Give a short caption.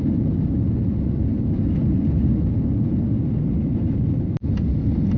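Steady low rumble of an airliner's jet engines and rushing air, heard inside the cabin during the climb after take-off.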